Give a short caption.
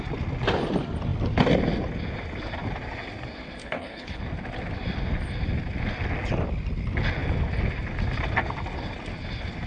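Mountain bike riding fast down a dirt forest trail, heard from a camera on the bike or rider: steady wind buffeting the microphone over tyre noise and knocks from the bike over roots and stones.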